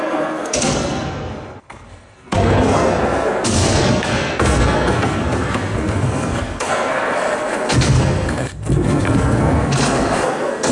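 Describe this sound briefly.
Skateboard wheels rolling on a smooth park floor and ramps in a large hall, broken by several sharp clacks of tail pops and deck landings.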